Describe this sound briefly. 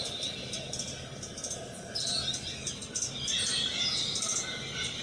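Hummingbird chirping: faint, sharp, high chip notes in several short runs.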